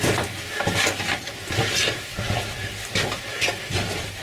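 Footsteps on the dirt and rock floor of a mine tunnel, a step about every second.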